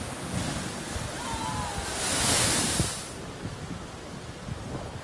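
Rough storm surf surging and breaking against a stone harbour wall, with wind buffeting the microphone. The rush rises to its loudest about two seconds in, then falls away.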